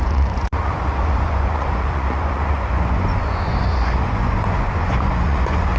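Tennis ball struck by rackets on an outdoor clay court: two sharp hits in the second half, the louder one just before the end, over a steady low rumble.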